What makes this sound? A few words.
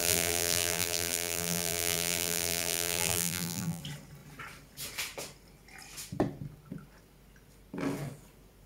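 water tap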